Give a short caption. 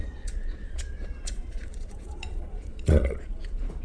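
Close-miked eating of fried chicken: chewing and small wet clicks as the meat is torn apart by hand and the fingers are licked.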